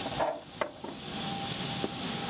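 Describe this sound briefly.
Steady hum of air handling inside the A400M's cargo hold.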